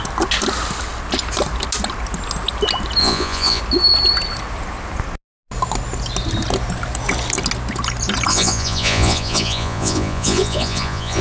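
Engine flush poured from a bottle into the engine's oil filler neck: a faint trickling and gurgling of liquid with small clicks. The sound drops out briefly about five seconds in.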